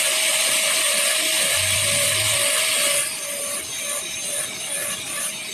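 High-speed dental handpiece with a tapered diamond bur cutting down the lingual cusp of a plastic typodont molar: a steady high whine over air hiss, dropping to a quieter level about two and a half seconds in.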